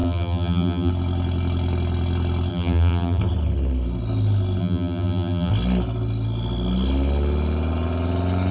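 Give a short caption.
Straight-piped exhaust of a Volkswagen Jetta MK4's turbocharged 1.8T four-cylinder, running through a 3-inch downpipe. It starts up and idles steadily.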